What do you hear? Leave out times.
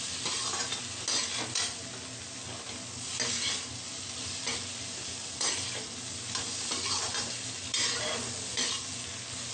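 Vegetables and spices frying in a metal kadhai while a metal spatula stirs them: a steady sizzle broken by irregular scrapes and clacks of the spatula against the pan, as the masala and salt are roasted into the vegetables.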